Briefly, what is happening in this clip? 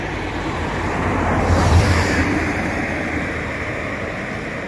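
A vehicle passing on the road.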